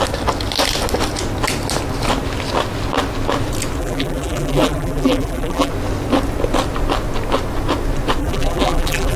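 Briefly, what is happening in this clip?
A person biting and chewing mouthfuls of crisp fresh vegetables wrapped with spicy salad and rice noodles: a steady, irregular run of crunches.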